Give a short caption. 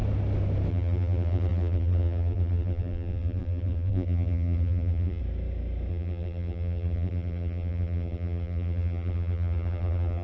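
2005 Suzuki SV650's V-twin engine running under way.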